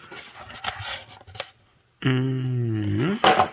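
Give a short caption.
Crinkling of a plastic anti-static bag and rustling of paper inserts as they are handled, in irregular bursts.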